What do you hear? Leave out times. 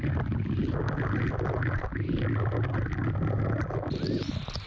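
Waterfall rushing steadily.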